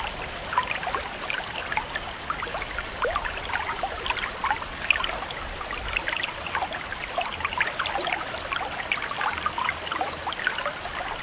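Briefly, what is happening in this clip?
Tap water running in a thin stream and trickling, splashing steadily into a sink basin.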